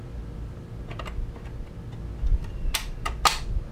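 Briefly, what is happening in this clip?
Rifle magazine being pushed into a wooden laminate stock's magazine well and latched by the magazine catch. A few light clicks come first.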